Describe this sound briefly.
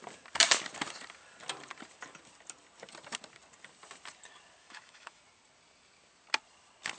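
Handling noise: scattered clicks, taps and rustles as hands work around a 3D-printed plastic pipe clamp on a PVC tube and a coil of cable.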